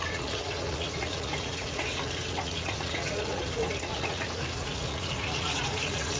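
Chickpeas boiling hard in a pot of water, a steady bubbling and seething with small pops and ticks.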